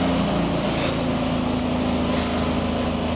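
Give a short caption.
Stockholm Metro C6 subway train standing at a platform with a steady low hum from its onboard equipment.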